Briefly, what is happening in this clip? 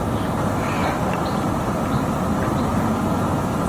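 Steady low rushing background noise.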